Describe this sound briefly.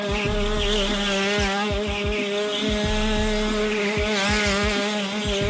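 Two-stroke shifter kart engine held at high revs, its pitch wavering up and down with the throttle as the kart spins donuts, with the rear tires squealing as they slide on the concrete.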